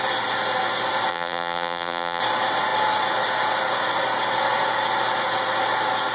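Steady hum and hiss of a workshop machine motor left running, even and unchanging throughout.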